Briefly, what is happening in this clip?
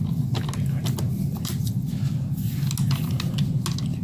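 Handling noise: scattered small clicks and a few brief rustles over a steady low hum.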